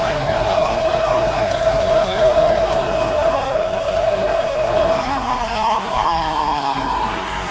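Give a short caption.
A man's prolonged goal shout.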